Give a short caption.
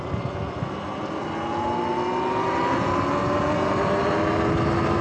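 Electric dirt bike's motor and drivetrain whining as it accelerates from a stop.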